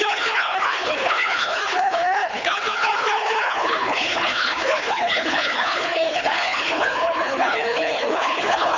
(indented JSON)
{
  "title": "Athens, Exarchia - Police arresting writer Dimitris Papachristou - 21.10.2009",
  "date": "2009-10-21 22:00:00",
  "description": "Police arresting the writer Dimitris Papachristou in front of Cafe Floral at Exarchia Square.",
  "latitude": "37.99",
  "longitude": "23.74",
  "altitude": "94",
  "timezone": "Europe/Athens"
}